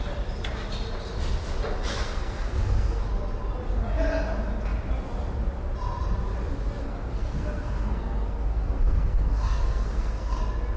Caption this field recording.
preparing food and repairing roof